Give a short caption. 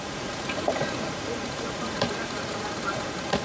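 Handling noises.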